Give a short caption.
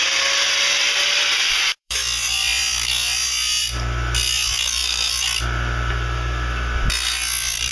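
Bench grinder running, its wheel grinding the edge of a stainless steel plate in repeated passes: a steady low motor hum with a high grinding hiss that comes and goes as the steel is pressed on and lifted off.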